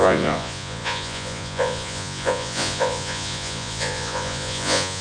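Onions and garlic sizzling in melted butter in an enamelled Dutch oven, with a steady hiss. A utensil stirring them knocks against the pot about seven times, each knock ringing briefly.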